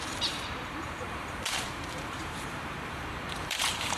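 Sharp clicks or snaps over a steady outdoor background hiss: one about one and a half seconds in, then a quick cluster of two or three near the end.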